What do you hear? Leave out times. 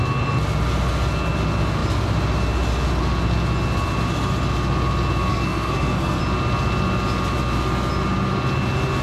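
Diesel locomotive under way, heard from inside the cab: a steady low engine rumble with running and track noise and a faint steady whine.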